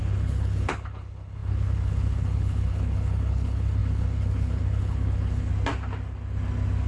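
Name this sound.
machinery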